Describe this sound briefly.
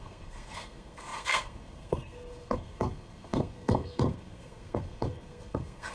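Rubber mallet knocking concrete paving blocks down into a sand bed beside a drain channel: a quick run of sharp knocks.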